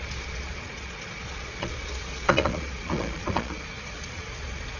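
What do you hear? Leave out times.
Roti tikkis shallow-frying in oil in a nonstick pan, a steady soft sizzle.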